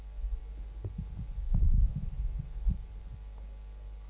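Handling noise from a handheld microphone: soft, low, muffled thumps and rustles, thickest about two seconds in, over a faint steady hum.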